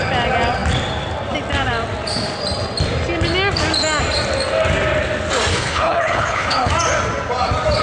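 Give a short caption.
Game sounds of indoor basketball on a hardwood court: the ball bouncing in scattered knocks, short sneaker squeaks, and players' voices calling out, all echoing in a large gym.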